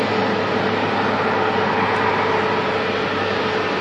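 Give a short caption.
Jet engines of taxiing airliners, an Airbus A320 in front with an Airbus A330 behind, running at idle: a steady rumble and hiss with a held hum.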